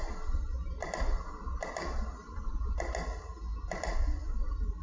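Computer mouse button clicking faintly about once a second, about five clicks in all, each a quick double tick of press and release. These are the clicks placing Polygon Lasso anchor points around a selection in Photoshop.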